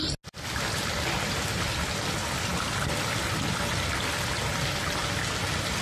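Mutton karahi gravy sizzling steadily in oil in a wok over a gas flame as it cooks down and thickens, with a light tap about three seconds in.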